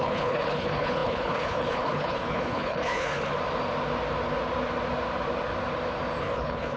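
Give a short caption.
Electric InterCity 225 train (Class 91 locomotive, Mark 4 coaches and driving van trailer) pulling away: a steady running noise with a low hum that slowly fades as it recedes.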